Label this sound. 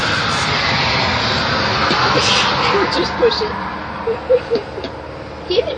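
car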